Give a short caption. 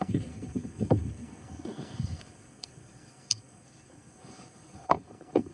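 Handling noises in a plastic kayak: scattered sharp clicks from a baitcasting reel and gear.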